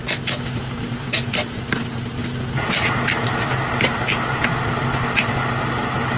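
Kitchen knife slicing cucumber on a wooden cutting board: about ten sharp, irregular taps of the blade against the board, over a faint steady hum.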